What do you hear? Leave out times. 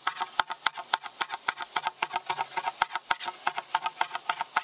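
Machete blade chopping green bamboo.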